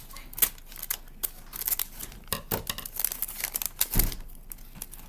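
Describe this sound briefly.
Plastic blind bag being crinkled and torn open by hand, a quick run of sharp crackles and rustles.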